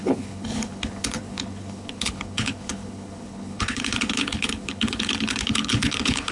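Computer keyboard typing: scattered keystrokes at first, then a fast run of typing from about three and a half seconds in, ending with a sharper click.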